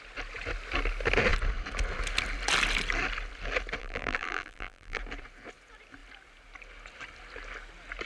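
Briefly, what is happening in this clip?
Broken-wave whitewater rushing and splashing around a surfboard carried by the wave.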